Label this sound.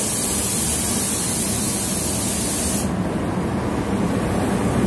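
spray gun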